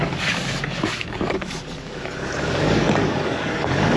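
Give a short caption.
Jeep Wrangler TJ engine running at low speed on a rough mountain trail, with tyres crunching over rock and gravel and scattered sharp clicks and knocks.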